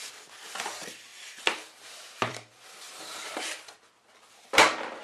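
Cardboard packaging being torn open and handled: rustling and scraping of the cardboard, with a few knocks, the loudest a sharp knock near the end.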